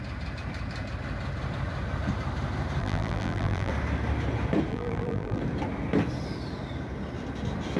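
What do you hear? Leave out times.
Diesel engine of a railway maintenance motor vehicle (TMD) running as it approaches.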